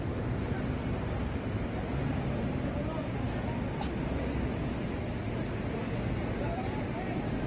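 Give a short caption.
Bus engines running steadily as coaches pull slowly into a boarding shelter close by, with the voices of a waiting crowd mixed in.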